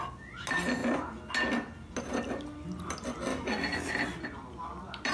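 Tableware clinking during a meal: a ladle and utensils knock against earthenware dishes. There are a few sharp clinks, about a second in, again shortly after, and once near the end.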